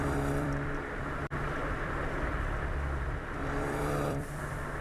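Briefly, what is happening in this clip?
Ford Focus ST's turbocharged 2.0-litre four-cylinder engine and resonator-deleted exhaust pulling hard through the gears, pitch rising and dropping with each pull and shift. Short hissing bursts come when the throttle lifts, typical of its aftermarket blow-off valve venting. Wind and tyre noise run underneath.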